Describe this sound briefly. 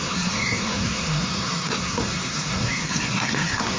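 Packraft paddle strokes in calm lake water: soft dips, drips and small splashes, with scattered light knocks.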